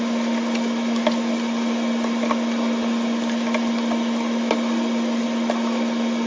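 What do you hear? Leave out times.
Thick wet paste being worked, scooped and scraped around a stainless steel sink, with soft scrapes and small clicks over a steady background hum.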